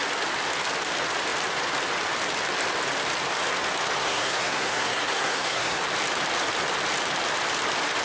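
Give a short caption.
Heavy tropical rain falling steadily, an even hiss with no let-up.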